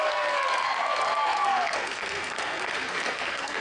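Audience applauding and cheering, with loud whooping shouts over the clapping in the first two seconds, then clapping alone.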